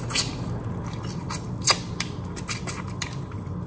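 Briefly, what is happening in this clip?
Boiled crawfish being cracked and peeled by hand: scattered small sharp clicks and crackles of shell.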